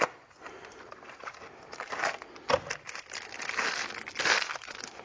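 A cardboard box opened and a clear plastic bag crinkling as a pair of safety wire pliers is unpacked by hand, with a few sharp handling clicks.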